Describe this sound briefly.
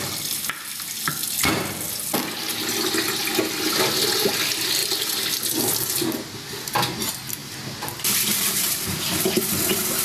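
Kitchen knife slicing garlic cloves on a bamboo cutting board, with occasional sharp taps of the blade against the wood, under a loud steady rushing noise.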